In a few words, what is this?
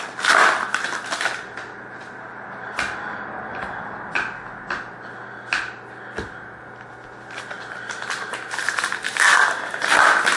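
card pack wrapper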